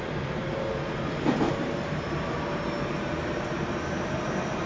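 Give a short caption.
JR Central 373 series electric train accelerating, its traction motors whining in several tones that rise slowly in pitch over a steady rolling rumble.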